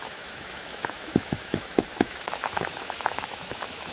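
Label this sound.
rain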